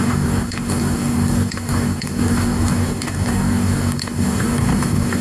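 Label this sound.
computer mouse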